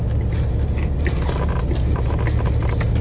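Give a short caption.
Steady low rumble inside a car cabin, with faint wet clicks of chewing over it as a mouthful of sandwich is eaten.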